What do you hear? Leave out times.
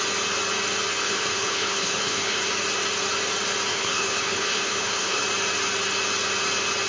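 Dirt Devil Vision Wide Glide bagless upright vacuum cleaner starting up and running steadily, its motor giving a steady high whine over a lower hum.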